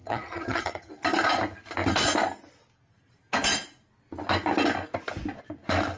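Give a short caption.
Finned aluminium heat sinks being lifted and set down on a workbench, clanking and scraping against one another in irregular bursts.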